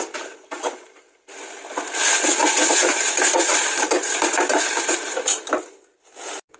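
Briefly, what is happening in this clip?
Metal spoon stirring and scraping pork strips in a stainless steel saucepan on a gas burner, stir-cooking them. It comes in short clattering bouts.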